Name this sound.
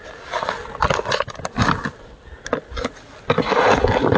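bait scoop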